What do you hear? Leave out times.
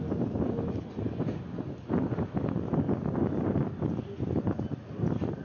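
Wind buffeting the microphone: a loud, gusty, low rumble that rises and falls unevenly throughout.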